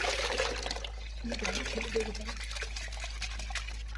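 Soaked rice tipped from a container into a large pot of hot water, splashing and pouring. It is loudest in the first second or so, then thins to a trickle.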